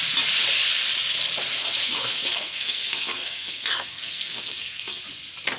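Chana and potato tomato gravy sizzling in a hot kadhai as freshly added water hits it. The sizzle is loud at first and dies down steadily as the pan cools. A metal spoon stirs and scrapes against the pan, giving several sharp clicks in the second half.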